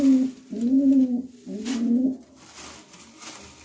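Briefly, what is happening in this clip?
Domestic pigeon cooing.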